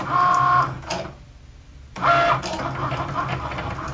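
Cricut Maker's motors whirring as the machine moves the heated Foil Quill over the foil and writes the design. A high motor whine comes in short runs, stops briefly about a second in, then gives way to steady whirring and rattling of the carriage.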